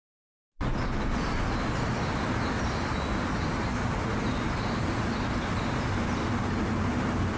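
Steady low rumble of distant traffic, with faint high chirping of small birds over it; the sound cuts in abruptly about half a second in.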